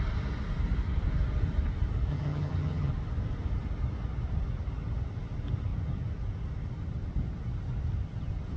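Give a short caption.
Boeing 777 twin-engine jet at takeoff power, a loud deep roar heard from behind as it rolls, lifts off and climbs away.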